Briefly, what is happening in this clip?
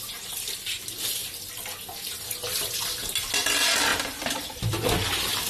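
Kitchen tap running into a stainless steel sink as plates are rinsed and rubbed by hand under the stream, the water splashing. A few sharp knocks of dishes against the sink.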